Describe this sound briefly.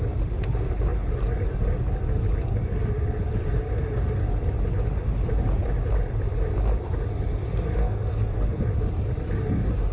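Wind buffeting the microphone and low road rumble from a moving bicycle, steady throughout.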